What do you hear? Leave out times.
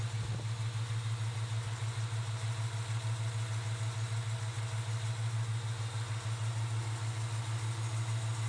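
Carbureted 350 small-block Chevrolet V8 in a custom 1952 Chevrolet 3100 pickup, idling steadily with an even, pulsing exhaust beat.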